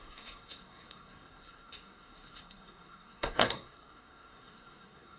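Handling noises at a workbench: a few light clicks and taps, with one short louder clatter about three seconds in, over a faint steady hum.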